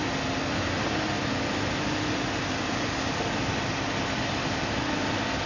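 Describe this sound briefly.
JCB 3CX backhoe loader's four-cylinder diesel engine running steadily while the backhoe arm is worked through its hydraulics.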